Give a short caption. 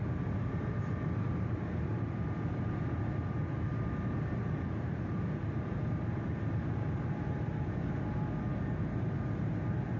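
Large car ferry MV Isle of Lewis running her engines while berthed.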